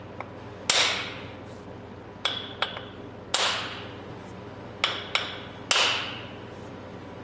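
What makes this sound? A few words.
hammer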